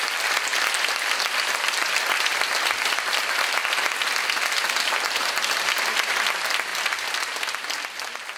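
Audience applauding: a dense, even wash of clapping that fades out near the end and stops.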